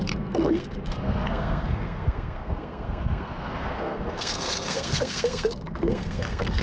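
Wind buffeting the microphone over shallow water sloshing. About four and a half seconds in, a metal sand scoop full of pebbles is shaken, and stones and water rattle through its perforated basket for about a second.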